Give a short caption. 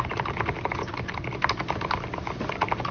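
Continuous fast typing on an Abko AR87 tenkeyless mechanical keyboard fitted with fully lubricated Aliaz silent tactile switches.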